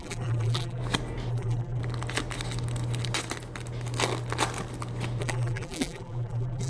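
Donruss Optic cello pack's wrapper crinkling and tearing as it is ripped open by hand, a run of sharp crackles that thin out about five and a half seconds in.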